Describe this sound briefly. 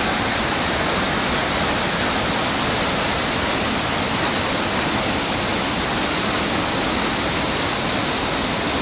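Brugent river in flood: fast, muddy floodwater rushing over and around rocks, a loud, steady rush of water.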